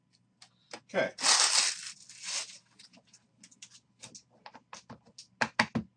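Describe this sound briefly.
Card packaging being torn open.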